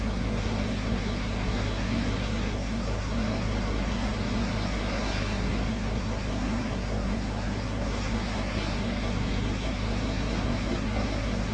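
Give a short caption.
John Deere 310 loader backhoe's engine running steadily at an even pitch.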